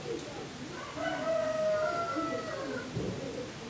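A single drawn-out bird call, a little under two seconds long, starting about a second in, with its pitch rising slightly and falling back, heard faintly over quiet room noise.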